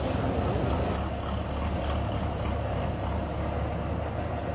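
Tatra 815 8x8 trial truck's diesel engine running steadily under load as the truck crawls through mud, with a deep rumble and a faint high whine that slowly falls in pitch. A hiss sounds in the first second and cuts off suddenly.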